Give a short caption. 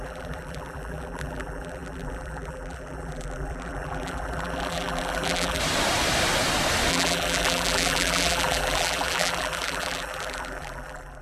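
Steady rushing of water plunging over Victoria Falls into the gorge, at dry-season flow.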